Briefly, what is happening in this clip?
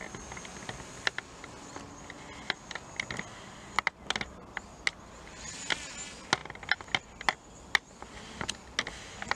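Small quadcopter drone flying overhead: its propellers make a steady high-pitched buzzing whine that briefly shifts in pitch as it manoeuvres. Sharp clicks are scattered throughout.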